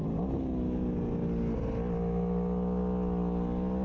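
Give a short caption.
Aprilia Tuono V4 1100's V4 engine under hard riding, heard from on board. Its pitch climbs steeply and drops suddenly at each gear change, rising and falling many times as the bike accelerates and slows.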